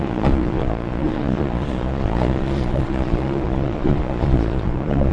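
Electric trolling motor on a bass boat humming steadily, with wind buffeting the microphone.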